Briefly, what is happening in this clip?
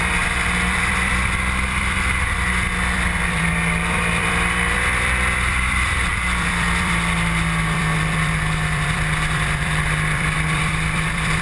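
Sport motorcycle engine held at high revs through a long fast corner, with heavy wind rushing over the microphone.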